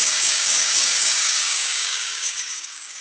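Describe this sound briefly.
Handheld angle grinder grinding weld burrs off a welded steel hinge bracket: a loud, steady grinding that dips briefly under load.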